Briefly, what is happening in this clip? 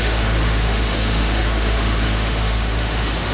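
Plastic film recycling and washing line running: a loud, steady machine drone with a constant low hum and steady low tones under a wash of noise.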